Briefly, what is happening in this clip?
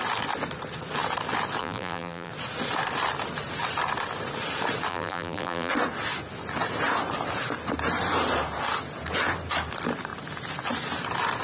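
A dry, gritty sand block being crushed and crumbled by hand, with crunching, crackling and scraping as grains and small chunks pour into a basin of loose grit.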